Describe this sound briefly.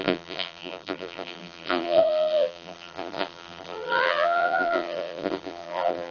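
Toddlers making wordless high-pitched vocal sounds.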